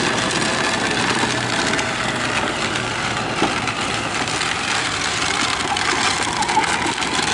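Battery-powered children's ride-on quad bike driving over a dirt yard: the steady whir of its electric motor mixed with the noise of its plastic wheels rolling over dirt and gravel.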